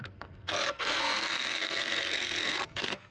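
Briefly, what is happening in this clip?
Cordless power drill running in several separate runs, the motor whine dipping and wobbling in pitch under load as it drives screws into wooden fence runners.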